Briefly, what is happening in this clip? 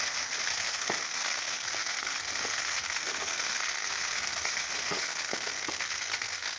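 Ground fountain firework spraying sparks with a steady, loud hiss and crackle.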